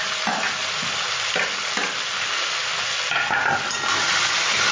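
Chopped onions and tomatoes sizzling in hot butter and oil in a metal kadai, a steady hiss. A spatula stirs them, clicking and scraping against the pan now and then, most busily between about three and four seconds in.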